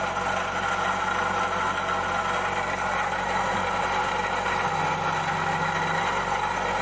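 Chevy Volt Gen 1 range-extender engine running steadily with the noise of its failing water pump, whose bearing is loose and wobbly: the sign of a bad water pump.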